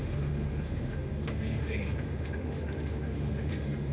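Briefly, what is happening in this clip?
Steady low rumble of a car's engine and tyres on the road, heard from inside the moving car.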